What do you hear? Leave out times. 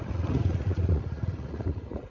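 Engine of a moving two-wheeler running, with wind buffeting the microphone.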